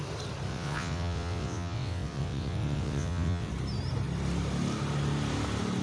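A low, steady engine drone, with a few faint high bird chirps over it.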